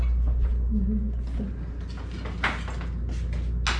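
Two short clinks of cutlery against plates at a dinner table, a little over a second apart, over a low steady hum, with a brief murmur of a voice about a second in.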